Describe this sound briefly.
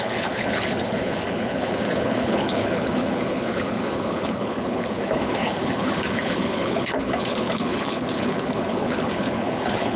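Steady wash of ocean water.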